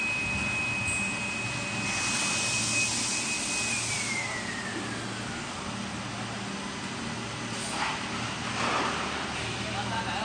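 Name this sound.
injection moulding machine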